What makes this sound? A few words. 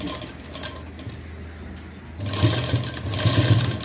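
sewing machine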